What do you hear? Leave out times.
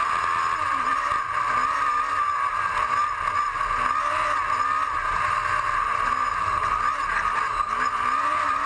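Autocross race car's engine at full racing pace on a dirt track, loud and close, its note rising and falling over and over as the driver accelerates and lifts through the corners.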